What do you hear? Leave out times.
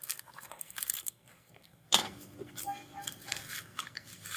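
Fibrous husk of a mature coconut being pried and torn away by hand.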